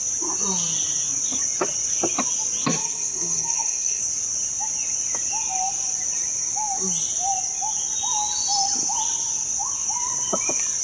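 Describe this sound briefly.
Steady high-pitched insect chorus.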